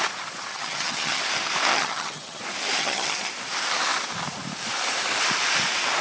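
Skis hissing and scraping over groomed snow, swelling and fading with each turn, with wind rushing over the microphone.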